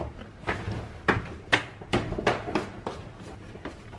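Footsteps in slippers going up indoor stairs, a sharp step about every half second.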